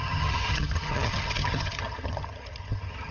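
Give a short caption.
Small sea waves surging up a sandy beach and washing right over a camera at the water's edge.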